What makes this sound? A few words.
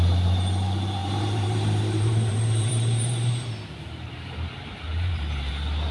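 truck engine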